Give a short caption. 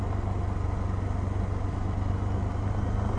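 Adventure motorcycle engine running under way on a gravel road, with steady wind and tyre noise.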